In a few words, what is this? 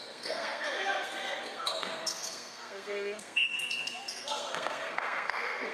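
basketball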